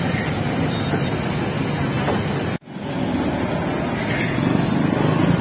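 Street traffic noise: a steady hum of passing motor vehicles. The sound cuts out for an instant about two and a half seconds in, then comes back.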